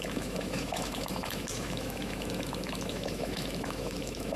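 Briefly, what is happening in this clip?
Ladle stirring thick peanut sauce, ground fried peanuts in hot coconut milk, in a pan over low heat: a steady wet churning noise with many small clicks of the ladle against the pan.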